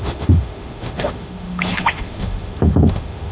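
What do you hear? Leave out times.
Kayak paddling on a calm river.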